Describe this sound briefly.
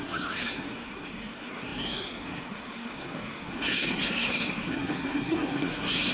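Wild birds calling: scattered short chirps and whistles.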